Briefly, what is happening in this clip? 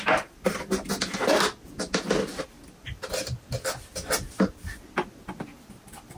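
Plastic clicks, taps and scraping as a baby bottle is opened and powdered infant formula is scooped from its tub with a plastic scoop.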